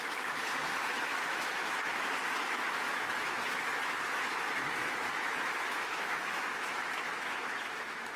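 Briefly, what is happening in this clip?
Audience applauding in a large hall.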